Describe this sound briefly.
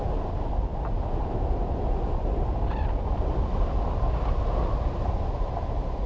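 Steady, muffled rush of wind on a camera mounted on a hang glider in flight, airflow buffeting the microphone.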